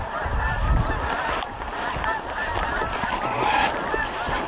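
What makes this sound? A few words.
goose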